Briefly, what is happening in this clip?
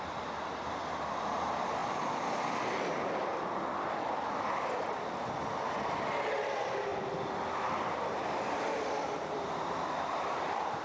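Caterpillar 16G motor grader's diesel engine running as the grader spreads and levels loose gravel, coming closer. Motorway traffic passes alongside in repeated swells of road noise.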